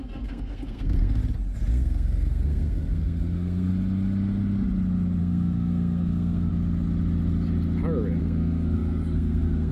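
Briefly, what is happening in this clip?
Packard Clipper engine running. The revs climb and are held at a fast idle.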